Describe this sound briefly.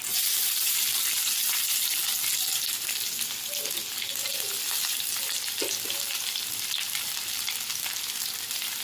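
Chopped onion frying in hot oil in a kadhai.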